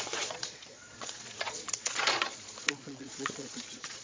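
A few people talking quietly, with scattered short rustles and crunches from feet and bodies moving through leaf litter and undergrowth.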